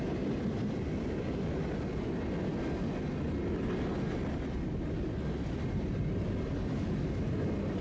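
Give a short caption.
Freight train cars rolling steadily past close by: a continuous rumble of steel wheels on rail with clickety-clack over the rail joints.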